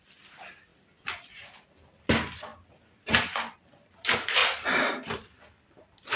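Footsteps climbing concrete stairs strewn with dry leaves and debris and crossing onto a landing: short, irregular scuffs, roughly one a second, with a longer run of shuffling a little past the middle.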